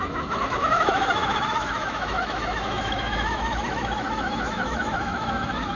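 Electric motor and gearbox of a scale RC rock-crawler jeep whining as it climbs a steep dirt slope, a steady whine that wavers slightly in pitch with the throttle.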